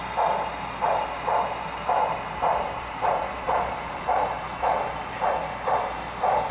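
Sound decoder of a Broadway Limited HO-scale Texas & Pacific steam locomotive chuffing steadily, about two beats a second, through its small onboard speaker over a steady background hiss.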